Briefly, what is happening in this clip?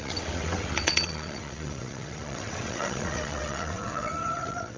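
Motor traffic passing by in several slow swells that rise and fade, with a few sharp metal clinks of hand tools on the scooter.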